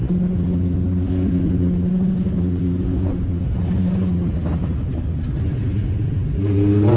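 Suzuki Bandit 1200S's inline-four engine running steadily under way. About six and a half seconds in, the revs climb sharply and it gets loudest as the throttle is opened.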